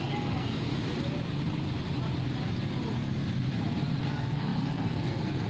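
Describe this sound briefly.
Road traffic: motorcycle and car engines running as they pass, over a steady traffic hum.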